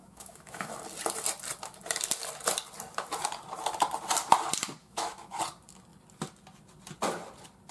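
Crinkling and tearing of a Sportsclix figure pack's packaging being opened by hand: a dense run of irregular crackling and rustling for several seconds, then a few separate clicks and rustles.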